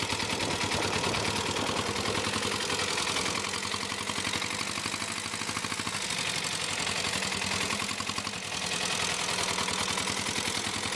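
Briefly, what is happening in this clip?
Lombardini 325 cc single-cylinder diesel engine of a converted Royal Enfield Bullet motorcycle running steadily, a rapid, even beat of firing strokes.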